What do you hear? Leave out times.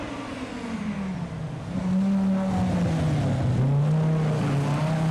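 Rally car engines revving hard as the cars take bends on a mountain road, the pitch climbing and dropping again and again through the gears and corners.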